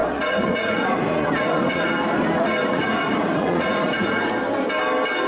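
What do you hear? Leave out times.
Church bells ringing a fast peal, many strokes overlapping into a continuous clangour.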